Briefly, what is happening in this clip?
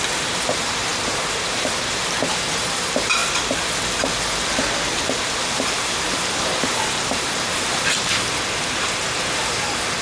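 Assorted pork offal cuts sizzling on a large iron griddle: a steady frying hiss with many short clicks and pops scattered through it, a few of them louder.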